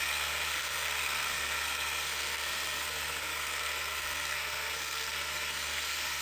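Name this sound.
tractor engine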